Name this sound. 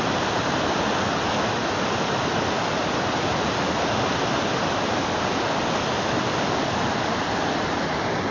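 river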